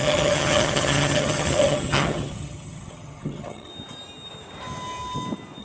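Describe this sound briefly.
Empty container flat wagons of a freight train rolling past on the rails.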